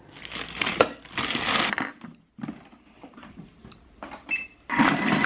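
Countertop blender crushing frozen banana and frozen raspberries for a smoothie, running in several bursts, the loudest near the end.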